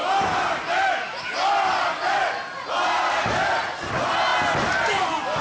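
A wrestling arena crowd shouting and yelling, many high voices calling out over one another.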